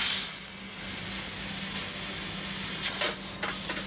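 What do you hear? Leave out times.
Fiber laser tube cutting machine cutting a metal pipe.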